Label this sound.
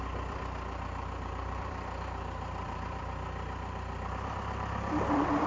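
diesel engine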